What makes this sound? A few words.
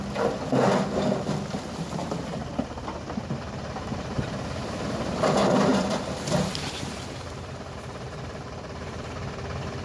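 tractor engine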